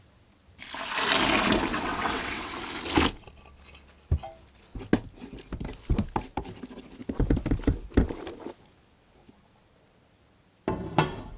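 Hot water poured into a pot of crushed barley malt, a rushing splash for about two seconds. Then a wooden spoon stirring the mash and knocking against the pot's side, and near the end a metal lid set down on the pot with a brief clatter.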